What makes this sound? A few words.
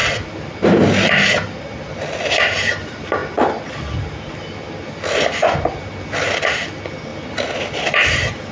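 knife chopping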